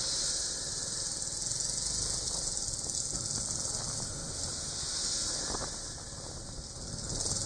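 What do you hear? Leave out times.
Steady hiss of wind and riding noise from a moving motorcycle, heard through a small dashcam microphone.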